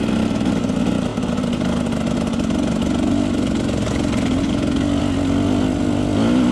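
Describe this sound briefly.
Off-road motorcycle engine pulling up a rocky climb, its note rising and falling constantly as the throttle is worked, with a couple of sharp knocks along the way.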